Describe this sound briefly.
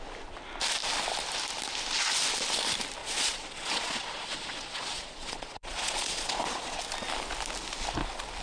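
A person's footsteps walking at an irregular pace over the ground.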